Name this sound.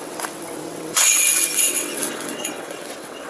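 basket chains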